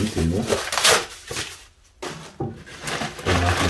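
Split wood pieces knocking together once, about a second in, as they are taken from a basket, then a plastic bag rustling near the end.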